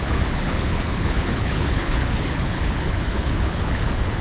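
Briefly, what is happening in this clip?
Steady rush of mountain river whitewater.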